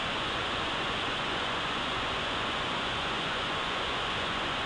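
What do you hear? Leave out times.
Jet engine running on a thrust test stand: a loud, steady rushing noise.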